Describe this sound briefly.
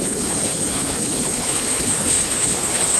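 Small 40,000 rpm gas turbine from an airplane's generator running hard, a loud high whine over a steady rushing roar.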